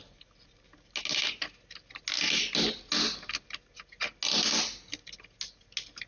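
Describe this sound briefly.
Laser-cut plywood parts of a Ugears wooden kit being pushed into the slots of the card holder's tiers.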